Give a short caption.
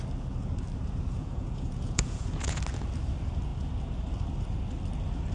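Outdoor ambience in falling wet snow: a steady low rumble with faint crackling.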